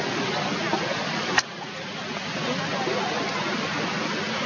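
Steady hissing background noise, with one sharp click about one and a half seconds in.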